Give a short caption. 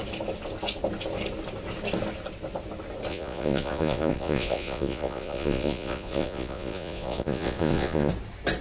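Wooden churning stick twirled between the palms in a metal pot of steaming liquid, giving a quiet, irregular patter of small knocks and swishes.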